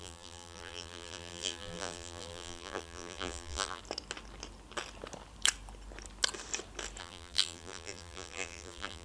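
Mouth chewing a sushi roll coated in orange fish roe: irregular wet clicks and crunches, a few louder ones in the second half.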